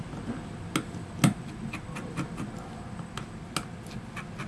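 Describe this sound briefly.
Light, irregular clicks and ticks of a precision screwdriver and tweezers working the small screws out of a smartphone's midframe, with screws set down on a silicone mat.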